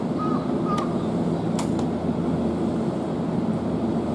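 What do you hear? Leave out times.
Keihan electric trains running toward the station: a steady rumble of wheels and motors on the rails.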